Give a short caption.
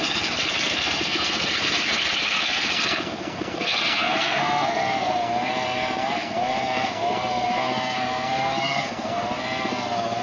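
Homemade circular sawmill running and sawing through an old mahogany log, a steady mechanical drone with a tone that wavers up and down as the blade works through the wood.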